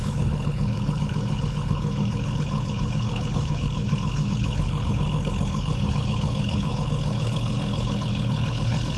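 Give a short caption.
A classic car's engine runs at a steady idle.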